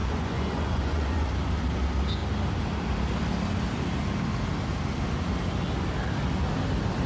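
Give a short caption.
Steady road traffic: cars and motorbikes passing close by with a continuous low rumble.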